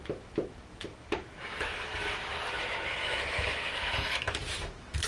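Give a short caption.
A rotary cutter rolling along a clear acrylic ruler, slicing through tissue-like paper pattern on a cutting mat: a few light clicks and taps as the ruler is set.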